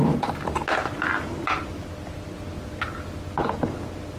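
Handling noise from camera accessories being moved around in a hard plastic carry case: a scatter of short clicks and light knocks, several close together in the first two seconds and two more later on.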